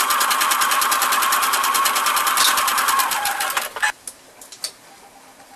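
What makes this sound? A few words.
sewing machine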